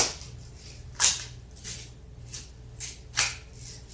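Daisy 117 Targeteer spring-powered BB pistol shooting at a paper target on a cardboard box: a string of short sharp snaps, three loud and four fainter, spaced roughly half a second to a second apart.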